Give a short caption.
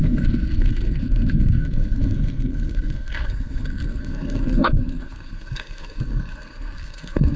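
Underwater sound through a diver's camera: a steady low rumble of moving water, with scattered sharp clicks and crackles and a faint steady high hum throughout.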